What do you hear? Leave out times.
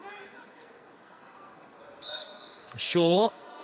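Referee's whistle blown for a foul throw.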